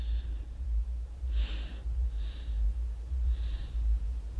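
Steel spoon stirring and scraping bread cubes across a non-stick kadai as they toast in butter: five short, soft scrapes about a second apart, over a steady low hum.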